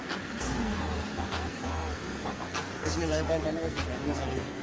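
Wind buffeting the microphone in uneven low gusts, with indistinct voices talking in the background and a few sharp clicks.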